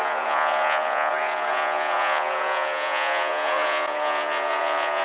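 Boeing Stearman biplane's radial engine and propeller, a steady drone at constant pitch as the plane flies by.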